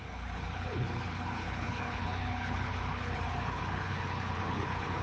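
John Deere 8260R's 9.0-litre six-cylinder PowerTech diesel engine running at low speed as the tractor manoeuvres. A steady whine rides over the engine note, and the sound grows a little louder about half a second in.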